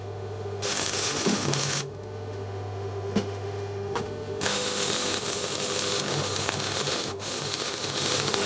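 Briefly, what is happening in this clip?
Stick welding: an arc welder's steady electrical hum with the electrode arc crackling in several spells.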